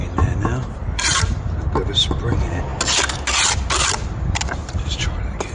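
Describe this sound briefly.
Bricklaying work: a steel trowel scraping mortar and knocking against bricks as half bricks are laid and levelled.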